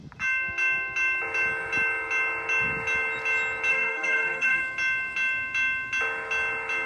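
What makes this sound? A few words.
crossing bell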